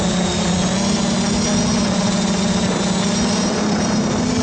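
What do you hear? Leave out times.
Quadcopter's Sunnysky 2212 1400Kv brushless motors spinning 8-inch props, a steady buzzing drone whose pitch wavers slightly up and down with throttle, over a rushing hiss, heard from a microphone on the craft itself.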